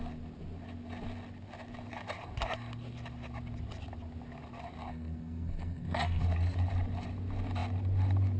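Handling noise picked up by a handheld GoPro camera's own microphone: rubbing and scrapes, with a few sharp knocks, over a steady low hum and rumble that grows louder in the last few seconds.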